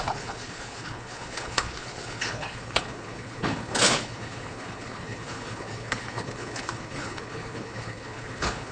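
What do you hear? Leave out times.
Restaurant kitchen ambience.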